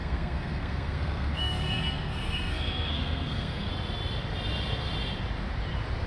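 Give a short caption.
Steady low rumble of city traffic.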